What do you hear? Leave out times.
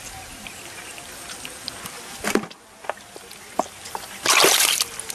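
Bare hands scooping and squelching through wet mud and muddy water in a dug hole, with irregular sloshes, slaps and sharp clicks.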